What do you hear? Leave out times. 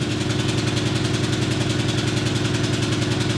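Craftsman riding lawn mower engine, just started, running fast and loud.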